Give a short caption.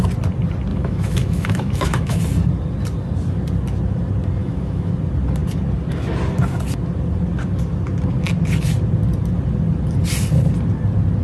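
Sticker sheets rustling and metal tweezers clicking and tapping as paper stickers are peeled off and pressed onto planner pages, in scattered short handling sounds over a steady low hum.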